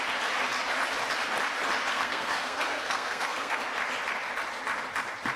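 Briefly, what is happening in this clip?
Audience applauding.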